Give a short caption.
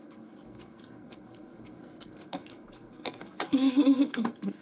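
Close-miked chewing of a mouthful of baked escargot topped with melted cheese, with many small wet mouth clicks.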